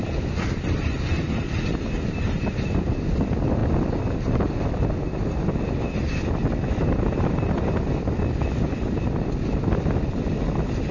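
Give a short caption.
Wheel loader's diesel engine running steadily under load while it loads a dump truck.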